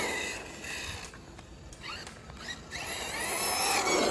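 Hobao Hyper SSTE 1/8-scale electric RC truck driving on asphalt: its electric motor whines up and down in pitch with the throttle, over tyre noise, getting louder toward the end.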